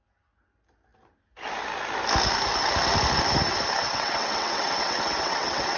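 Handheld power tool running against the ceiling cornice, a steady motor sound with a high whine. It starts about one and a half seconds in, grows louder a moment later, and cuts off suddenly near the end.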